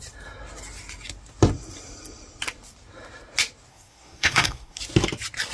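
Small handling sounds of paper crafting: a few separate sharp clicks and taps as a marker, metal tweezers and card stock are handled on a cutting mat. The clicks and scrapes bunch together near the end.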